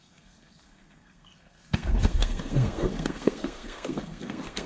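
A Murray cod strikes a surface lure about two seconds in: a sudden loud splash, followed by continued splashing and thrashing at the surface as the hooked fish fights.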